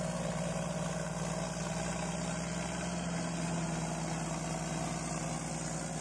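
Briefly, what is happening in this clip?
Caterpillar 518 wheel skidder's diesel engine running steadily.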